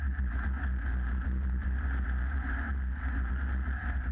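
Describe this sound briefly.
Off-road race buggy's engine running hard and steady at speed, a constant drone with no let-up as the car races over a dirt course.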